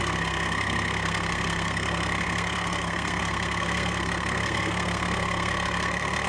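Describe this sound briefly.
Cold start at 22 degrees of a 5.9-litre 12-valve Cummins inline-six diesel with a P7100 injection pump, heard at the tailpipe.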